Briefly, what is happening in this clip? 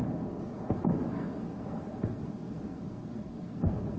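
Fireworks shells bursting in the sky.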